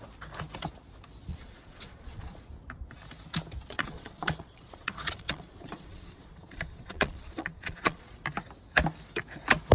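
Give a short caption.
Hoof knife paring and scraping the sole of a Shire horse's hoof: many short, irregular scraping strokes and clicks.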